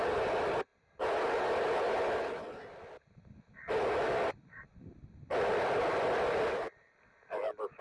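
FM ham radio receiving an FM satellite downlink: loud bursts of static hiss that open and cut off sharply, four times, as the squelch opens on transmissions too weak to be readable.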